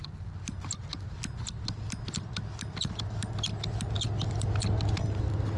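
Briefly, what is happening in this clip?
A hand tool cutting through a buried white PVC irrigation pipe.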